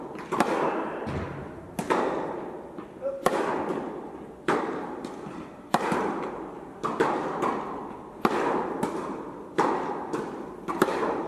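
Tennis balls struck back and forth by racket strings in a baseline rally, with the balls bouncing on the court: sharp pops about every second and a quarter, each ringing on in the echo of an indoor tennis hall.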